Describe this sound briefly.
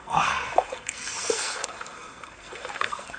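Shallow stream water splashing and trickling as a person moves in it.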